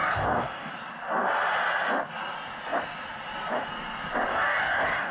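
Sound-fitted 7mm-scale model steam locomotive working slowly: three long, hissing exhaust chuffs with fainter short beats between them.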